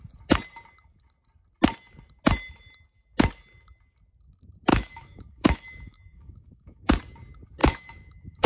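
ATI Bulldog 12-gauge semi-automatic bullpup shotgun firing nine shots in a rapid, uneven string, about one every second. Steel plate targets ring with a metallic clang after the hits.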